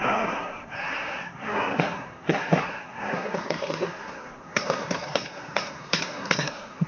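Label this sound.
breathing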